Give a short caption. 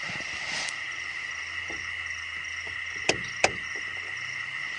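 Bedding and a sleeping bag rustling and shifting as someone settles down to sleep in a car.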